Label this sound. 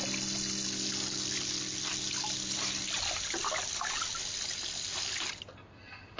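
water tap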